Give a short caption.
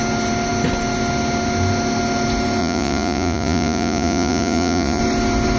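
Midea window air conditioner running just after being switched on, blowing air with a steady hum.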